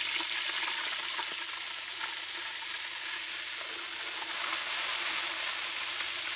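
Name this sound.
boiling pot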